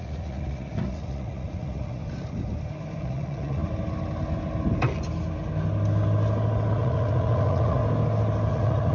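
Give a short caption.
Pickup truck engine running under load while it tows a stuck two-wheel-drive pickup on a strap through mud.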